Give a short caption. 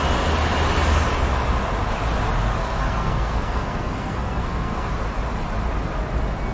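Road traffic noise.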